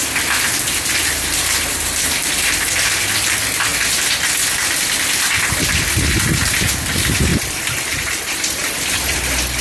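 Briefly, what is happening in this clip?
Heavy downpour: a steady rain hiss with a dense patter of drops striking nearby surfaces.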